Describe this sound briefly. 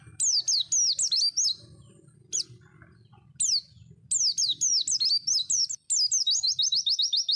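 White-eye (pleci) singing.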